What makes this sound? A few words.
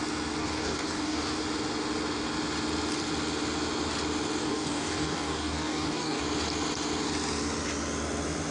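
paver engine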